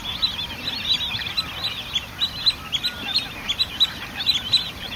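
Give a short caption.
A dense chorus of wetland waterbirds calling: many short, sharp calls overlapping without a break, over a low rumble.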